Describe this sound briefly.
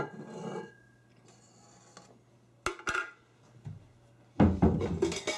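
Clinks and knocks of a stainless steel stand-mixer bowl being handled and lifted off its mixer.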